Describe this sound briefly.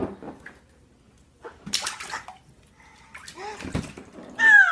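Bathwater splashing and sloshing in short, irregular bursts as a baby slaps and stirs the water in a small inflatable baby bath.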